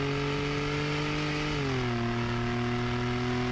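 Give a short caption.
Straight-piped 2014 Toyota Sienna's V6, fitted with a Weapon-R short ram intake, running at steady raised revs. The note climbs slowly.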